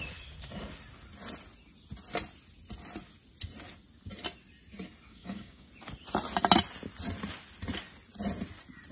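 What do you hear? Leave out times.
A steady high-pitched insect buzz.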